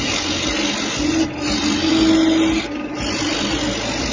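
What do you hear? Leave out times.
A gouge cutting spinning Chinese elm on a wood lathe: a steady rasping shear as shavings peel off, with the lathe's steady hum underneath.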